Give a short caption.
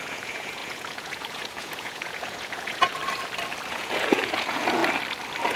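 Thick chicken and mushroom curry bubbling in a large pot over a fire.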